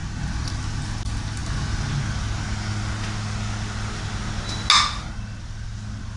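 A single sharp glass clink with a short ring about four and a half seconds in, a glass culture flask knocking against glass or the tile floor, over a steady low hum.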